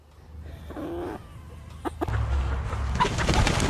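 Chickens clucking: a short call about a second in, then after a cut a louder stretch of clucking and calls over a low rumble. The hens are calling in alarm after an eagle flew over.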